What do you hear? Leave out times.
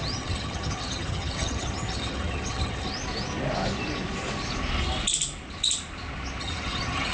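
Birds calling in the open air.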